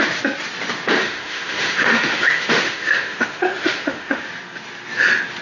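Padded boxing gloves smacking in quick flurries of punches during sparring, about a dozen sharp hits, with heavy breathing between the exchanges.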